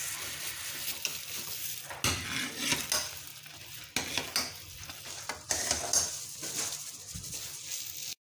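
Metal ladle stirring hot, frothy milk in an aluminium saucepan, knocking and scraping against the pan several times over a steady sizzling hiss from the hot pan. The sound cuts off abruptly near the end.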